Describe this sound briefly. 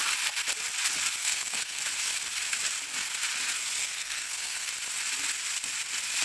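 Diced vegetables and green peas sizzling in hot oil in a pan while being stirred, with frequent short scrapes and clicks of the spatula against the pan.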